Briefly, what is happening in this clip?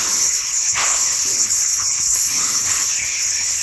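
Steady high-pitched chorus of insects.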